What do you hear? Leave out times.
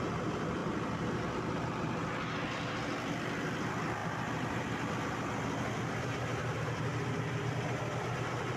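Generator set engine running steadily.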